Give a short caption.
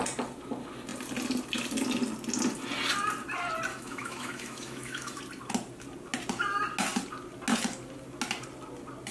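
Perforated metal spoon scraping and clinking irregularly against an enamel pot while butter is scooped out of buttermilk, with buttermilk dripping and splashing back into the churn's metal drum.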